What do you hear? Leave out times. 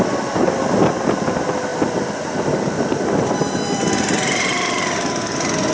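Tram running on its rails: a steady rumble of wheels on track.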